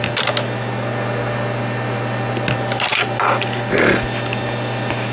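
Short sharp clicks and taps of fingers pressing the buttons and screen of a Nokia N900 handset: a couple about half a second in and a quick cluster about two and a half seconds in, over a steady low hum.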